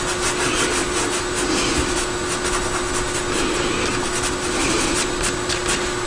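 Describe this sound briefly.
Coloured pencil scratching lightly on drawing paper in strokes, laying down fur around a drawn dog's eyes, under a faint steady hum.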